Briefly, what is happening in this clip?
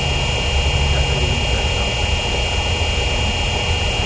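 Steady background drone: a constant high-pitched whine over a low rumble, with no distinct knocks or ball catches.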